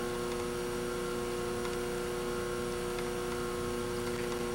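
Steady electrical hum with a faint hiss underneath, unchanging throughout.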